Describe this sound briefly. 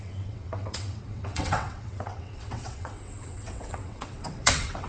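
Irregular light clicks and taps.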